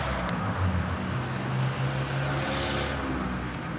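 Low, steady mechanical hum in the background, fading slightly near the end.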